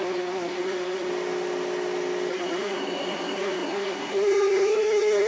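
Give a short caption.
Vacuum cleaner switched on.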